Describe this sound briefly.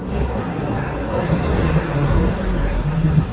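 Continuous low rumble of motor-vehicle traffic.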